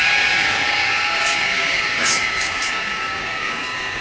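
Gymnasium audience cheering and applauding, a loud steady noise with a few short shrill cries or whistles in the middle.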